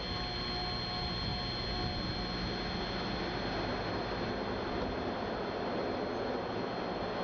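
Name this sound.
water pump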